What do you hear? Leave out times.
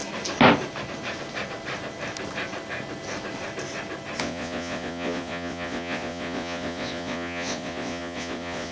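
An adult Border Collie panting faintly.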